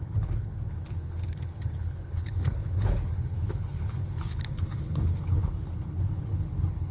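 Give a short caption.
Road and engine rumble heard from inside a moving car.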